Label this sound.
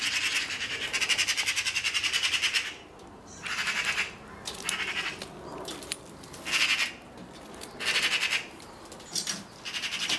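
magpie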